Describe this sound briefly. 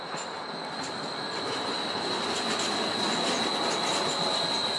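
Portland Streetcar low-floor tram, a Škoda 10T, rolling past on curved track, its wheels squealing against the rails in one steady high-pitched whine.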